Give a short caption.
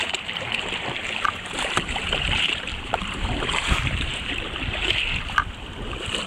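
Choppy sea water splashing and sloshing around a kayak, a continuous restless wash with irregular low rumbles of wind on the microphone.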